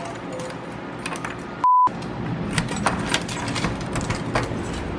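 Keys jingling on a key ring as a key works a door's deadbolt lock, with sharp clicks and jingles about three to four and a half seconds in. A short, steady high beep about two seconds in is the loudest sound.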